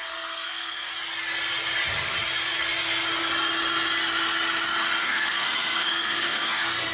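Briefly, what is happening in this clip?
Hair dryer running steadily at full blow, with a constant motor whine under the rush of air.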